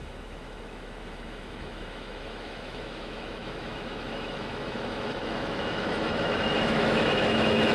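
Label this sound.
diesel locomotive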